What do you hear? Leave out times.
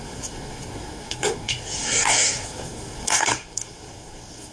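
Scattered light clicks and taps of diamond-painting tools: a multi-placer drill pen and a small plastic drill tray knocking as resin drills are picked up and pressed onto the canvas.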